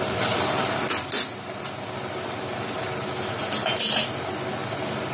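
A metal mesh strainer knocking against the rim of a pressure cooker as drained soaked rice is tipped in: two quick metallic clinks just over half a second in and another about three and a half seconds in, over a faint steady hiss.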